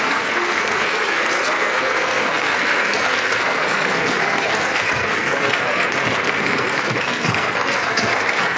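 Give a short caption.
Theatre audience applauding steadily for the cast at the curtain call.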